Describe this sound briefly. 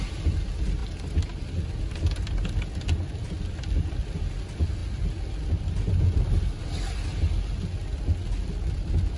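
Steady low rumble of road and wind noise inside a moving car.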